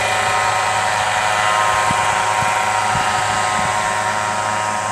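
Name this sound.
helicopter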